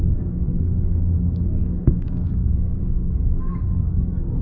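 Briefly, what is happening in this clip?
A steady low mechanical hum, as of an engine running nearby.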